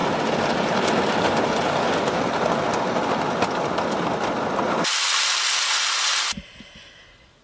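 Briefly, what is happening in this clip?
Storm wind and heavy rain beating on a parked van, heard from inside: a loud, steady rush with many small taps of rain on the body and glass.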